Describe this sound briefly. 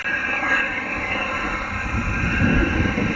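Wakeboard carving across lake water with a rushing hiss of spray.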